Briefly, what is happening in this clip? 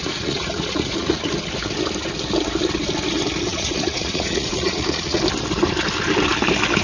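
Steady rush of running water, slowly growing louder.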